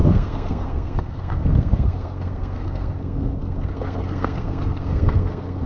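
Strong wind buffeting an action camera's microphone: a steady low rumble that swells with the gusts.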